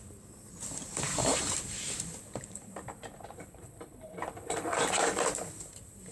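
Scattered clicks, knocks and rustles of objects being handled, with one louder clatter about four and a half seconds in.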